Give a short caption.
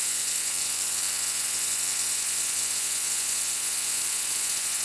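MIG welding arc from the BOA-408i automated bore welder's outside-diameter gun, running a continuous weld around the outside of a steel ring: a steady hiss with a low buzz under it, unchanging throughout.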